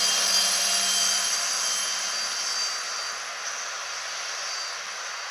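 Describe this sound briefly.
Class 175 diesel multiple unit pulling away, its diesel engines and running gear making a steady noise with a high whine.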